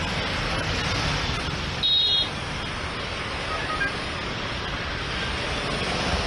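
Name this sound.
road traffic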